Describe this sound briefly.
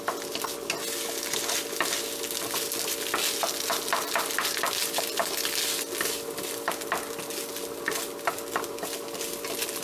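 Ground pork filling frying in a nonstick pan, sizzling while a wooden spatula stirs it, with frequent taps and scrapes of the spatula against the pan. A steady hum runs underneath.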